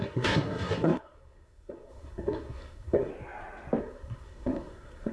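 A struggle: scuffling bodies and breathy, strained voice sounds, cut off abruptly about a second in. Then a quiet room with a few soft, evenly spaced thuds.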